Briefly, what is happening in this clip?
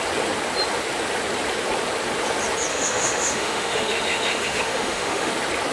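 Shallow mountain river flowing over stones and pebbles, a steady babbling wash of water. Several times, brief series of high bird chirps sound above it.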